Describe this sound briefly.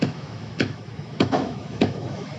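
Knocks and taps from hands-on building work.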